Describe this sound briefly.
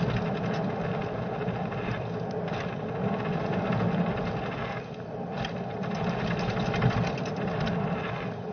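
Mountain bike descending a dirt and gravel trail at speed: steady tyre rumble and rattling of the bike.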